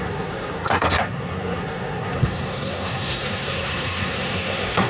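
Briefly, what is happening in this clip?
Kitchen work over a steady background hum.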